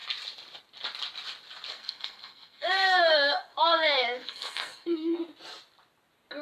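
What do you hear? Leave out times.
Wrapping paper crinkling and tearing as a parcel is unwrapped by hand.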